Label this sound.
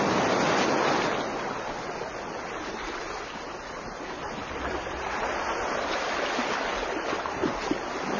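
waves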